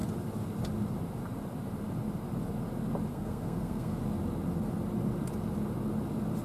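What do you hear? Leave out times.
Car cabin road noise while driving slowly in traffic: a steady low rumble of engine and tyres heard from inside the car.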